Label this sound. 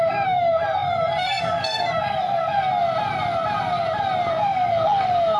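police siren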